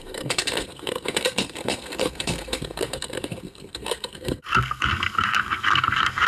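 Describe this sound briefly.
Airsoft guns firing on full auto: fast mechanical rattling in long bursts over a low motor hum.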